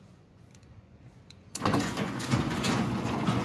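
Automatic gate opener motor switching on about one and a half seconds in and running loudly as the gate moves open. It runs with the electric gate lock disconnected, which shows the fault lies in the lock.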